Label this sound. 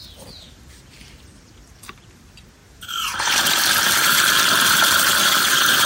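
running water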